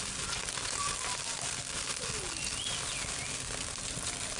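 Dense, irregular crackling and rustling, with a few faint, short bird whistles.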